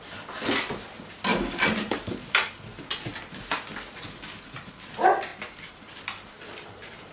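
Basset Artésien Normand puppies whimpering with a few short yips, several separate brief cries, the clearest about four and a half seconds in.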